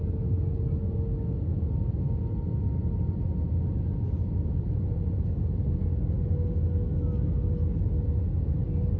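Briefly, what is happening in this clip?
Airbus A320 cabin noise during descent: a steady, loud roar of engines and rushing air.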